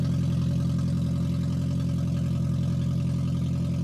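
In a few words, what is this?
car engine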